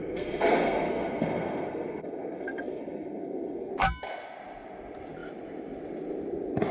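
A .22 PCP air rifle fires once about three and a half seconds in: a single sharp report with a brief metallic ring, over steady low background noise. A faint click comes right at the start.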